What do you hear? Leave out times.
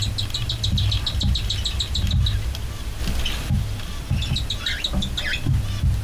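Cockatiels chirping.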